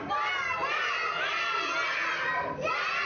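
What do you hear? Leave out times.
A classroom full of young children shouting and calling out all at once, many high voices overlapping.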